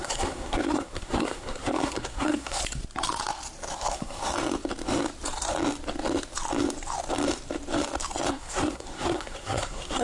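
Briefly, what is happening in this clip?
Close-up biting and chewing of freezer frost chunks: continuous crunching of soft, snowy ice scraped from a freezer.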